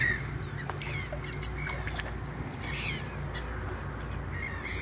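Wild birds calling: short, scattered chirps and calls, with a few faint clicks over a low steady rumble.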